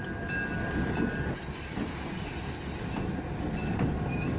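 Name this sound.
diesel locomotive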